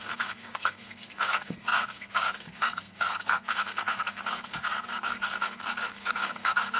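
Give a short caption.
Valve being lapped into its seat in a motorcycle cylinder head with lapping compound.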